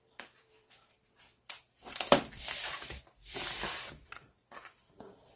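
Clear plastic film over a diamond painting canvas crinkling and rustling as the canvas is handled and shifted: a few short crackles, then two longer rustles in the middle, and a few faint ticks near the end.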